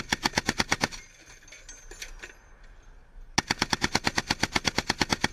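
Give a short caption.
M2 .50-calibre heavy machine gun firing from the gunner's position, heard up close: long bursts of rapid, evenly spaced shots.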